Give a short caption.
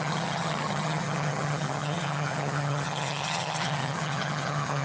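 Steady low drone of fishing boat engines running, carried over the water, with an even wash of water noise.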